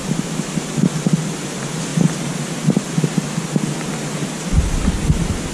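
Footsteps of a hiker walking along a trail: a series of soft, dull thuds, roughly one every half to one second.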